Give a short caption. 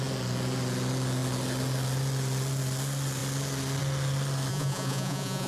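International Harvester modified farm tractor's diesel engine running flat out as it pulls a weight sled: a loud, steady drone. The revs ease down slowly as the load builds.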